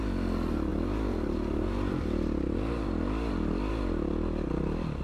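Dirt bike engine revving up and down over and over as the throttle is opened and closed, about twice a second, settling steadier near the end.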